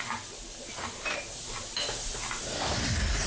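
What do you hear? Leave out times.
Light, scattered clinks and taps of glass.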